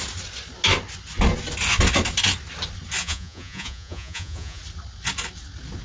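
Scattered knocks and rubbing from cleaning, with a sharper knock about one and a half seconds in.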